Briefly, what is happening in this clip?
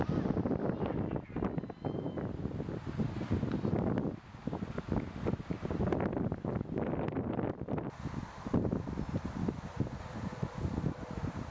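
Gusty wind buffeting the camera microphone: an uneven low rumble that swells and drops.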